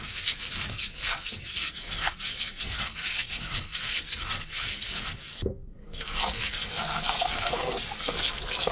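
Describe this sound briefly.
Rice being washed by hand in a glazed ceramic pot at a stainless steel sink: running tap water, water sloshing and being poured off, and the wet grains being rubbed.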